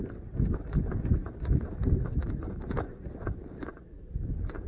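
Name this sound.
footsteps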